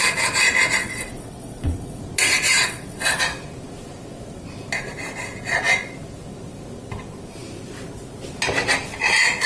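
Kitchen knife sawing through a bread sandwich on a plate, in several short strokes with pauses between.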